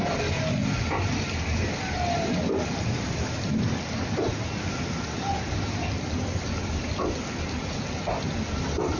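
Water jets of an automatic coach washing plant spraying against the side of a slowly passing passenger coach: a steady hiss of spray over a low rumble, broken by about seven irregular knocks.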